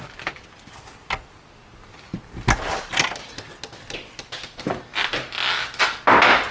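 Scattered clicks and knocks as a door is opened and shut, with the loudest rush of noise about three-quarters of the way in.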